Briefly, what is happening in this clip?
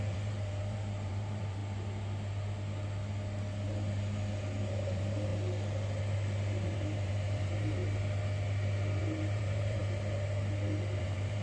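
FDM 3D printer running mid-print: a steady low hum from its fans, with the stepper motors whirring in short, changing tones as the print head moves.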